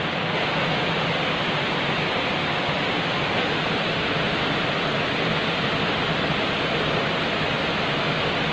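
Steady, even rush of flowing river water, with no change in level throughout.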